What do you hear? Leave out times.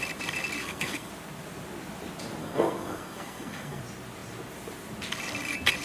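Computer mouse scroll wheel ratcheting through its detents in quick bursts of fine clicks.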